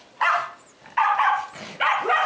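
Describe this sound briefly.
White Hungarian Puli barking in runs of quick barks separated by short pauses.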